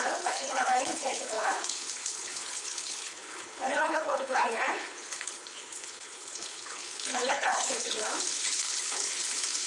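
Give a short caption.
Sliced onions and green chillies sizzling in hot oil in a nonstick frying pan, stirred with a wooden spatula. A voice is heard over it in several short stretches.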